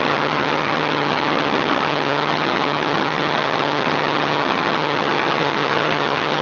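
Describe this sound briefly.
Multi-head computerised embroidery machine running, its row of needle heads stitching together in one loud, steady mechanical clatter.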